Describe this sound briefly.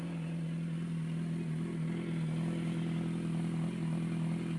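Kawasaki Ninja 1000SX's inline-four engine idling steadily through a newly fitted SC Project screen-type muffler, still warming up after a cold start.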